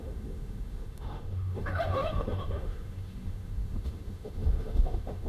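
Farmyard fowl calling, with a burst of calls about one and a half seconds in and fainter calling near the end.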